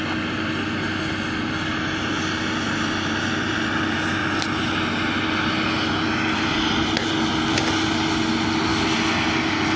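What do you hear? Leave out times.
John Deere 7530 tractor's engine running steadily under load as it pulls a cultivator through the soil.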